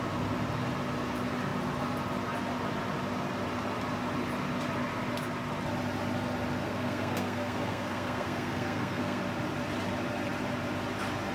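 Steady mechanical hum with a constant low tone under an even hiss, and a few faint clicks.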